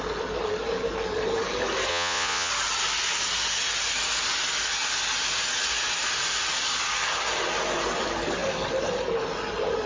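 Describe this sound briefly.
Corded electric power tool running submerged in a bucket of water, its motor whining steadily while the water churns and splashes.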